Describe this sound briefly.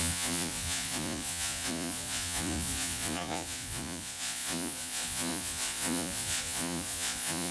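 Plastic-bag bellows of a small charcoal forge being pumped by hand with two sticks.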